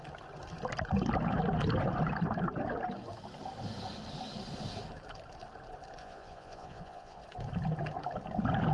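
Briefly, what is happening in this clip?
Scuba diver breathing through a regulator underwater: a short hiss of inhalation.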